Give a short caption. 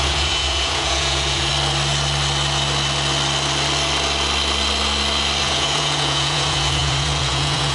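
Rupes random-orbital machine polisher running steadily with its pad on the paint, compounding a white car panel: an even, unchanging motor drone with a faint high whine.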